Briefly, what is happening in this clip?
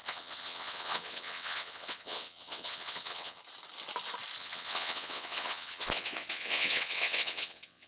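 Bubble wrap and plastic packaging crinkling and tearing as a parcel is handled and cut open, a dense crackle lasting most of the time, with one sharp click a little before it stops.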